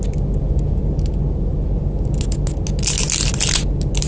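Thin clear plastic wrapping crinkling as it is peeled off AA batteries: a few faint ticks at first, then a burst of crinkling from a little over two seconds in, loudest around three seconds in, with a short last crackle near the end.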